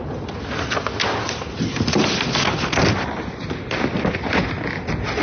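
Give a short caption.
A large cross of rough wooden boards being handled and set down: a string of wooden knocks and thuds.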